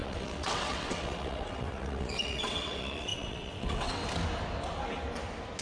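A badminton rally in a large echoing sports hall: several sharp racket strikes on the shuttlecock, and brief squeaks of court shoes on the wooden floor about two to three seconds in, over background chatter.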